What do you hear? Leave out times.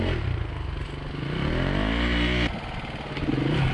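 Enduro dirt bike engines revving up and down on a steep climb, the pitch rising and falling in about five sweeps between steadier running.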